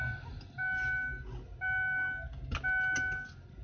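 Car's seatbelt warning chime sounding about once a second, four times, then stopping, while the driver buckles up, with a sharp click near the end.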